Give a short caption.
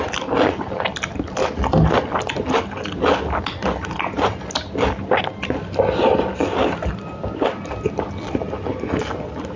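A person eating close to the microphone: irregular chewing and crisp crunching bites with wet mouth sounds.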